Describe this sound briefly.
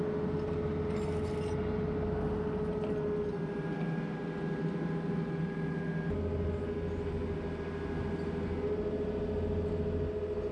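Takeuchi excavator running, its engine and hydraulics making a steady drone with a whine on top that dips slightly in pitch a few times as the boom works.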